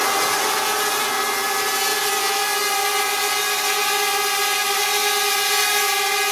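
Quadcopter drone hovering: its propellers make a steady whine with a few level tones, the pitch holding constant.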